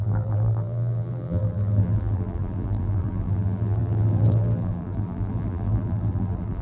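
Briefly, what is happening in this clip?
Volkswagen Golf R with a resonator-deleted exhaust, heard from inside the cabin while driving.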